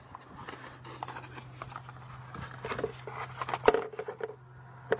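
A new camshaft position sensor's cardboard box and packaging being opened and handled by gloved hands: scattered rustling, scraping and small clicks, with one sharper click a little before four seconds in, over a low steady hum.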